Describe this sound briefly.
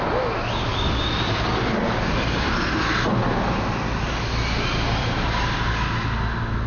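Radio-controlled cars driving on a track, their motors whining over a steady low hum.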